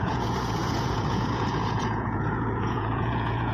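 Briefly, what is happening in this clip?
International tractor fitted with a Mahindra 575 DI diesel engine, running steadily under load as it pulls a 7-foot Shaktiman rotavator whose blades churn dry soil and stubble.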